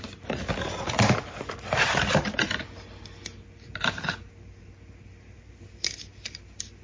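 Hands handling coiled cables and packaging: rustling and scraping with one sharp click about a second in, a shorter burst of rustling around four seconds, then a few faint clicks.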